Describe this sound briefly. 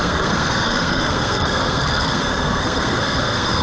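Airbus H135 (EC135) air ambulance helicopter running on the ground, its turbines giving a steady high whine over a broad, even rush of engine and rotor noise.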